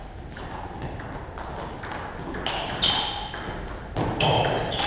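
Table tennis ball clicking back and forth off bats and table in a rally, quick ticks about two a second, echoing in a large hall. A few louder sharp hits come in the second half.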